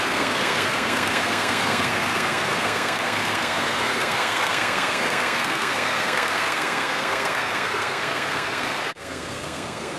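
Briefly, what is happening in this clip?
HO-scale model container train rolling along the layout track: a steady rushing noise of metal wheels running on the rails.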